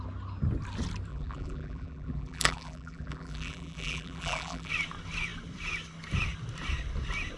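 Spinning reel being cranked to retrieve line, a rhythmic whir repeating about two to three times a second from about halfway through. A steady low boat-engine hum runs underneath, and there is one sharp knock a little under three seconds in.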